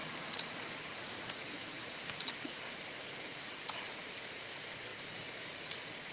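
Several short, sharp computer clicks, some in quick pairs, from the mouse and keys as applications are switched and a file is dragged, over near-silent room tone.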